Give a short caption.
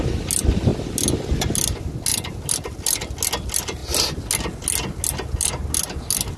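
Hand ratchet clicking as the already-loosened 17 mm nut on the outer tie rod end is turned off with a socket.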